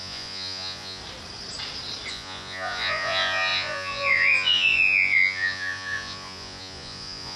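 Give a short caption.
Orange-headed thrush singing.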